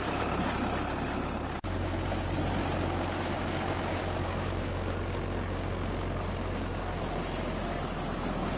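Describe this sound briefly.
Belarus 510 tractor's diesel engine running steadily under load as it drives a 13-inch delivery pump through its shaft, with a constant low hum, over the rush of water gushing out of the pump's outlet pipe.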